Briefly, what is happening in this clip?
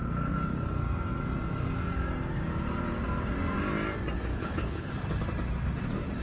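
Motor scooter engines passing one after another, the pitch rising and falling as each goes by.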